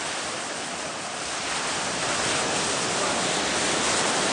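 Ocean surf washing up onto a sandy beach: a steady rushing hiss of small breaking waves that swells a little toward the end.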